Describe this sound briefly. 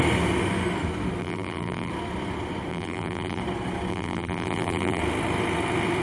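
Detroit Diesel Series 60 inline-six diesel of an MCI D4000 coach, heard from on board as it drives: the engine pitch rises and falls several times.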